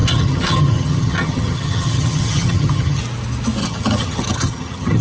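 Ratchet head of a long torque wrench clicking a few times as the wrench is swung back and repositioned on a front suspension ball joint nut, with a low steady hum underneath for most of it and a low thump near the end.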